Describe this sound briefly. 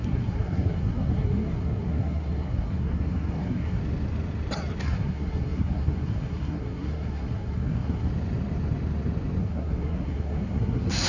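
Steady low outdoor rumble.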